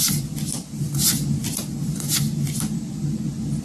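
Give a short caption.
Magic.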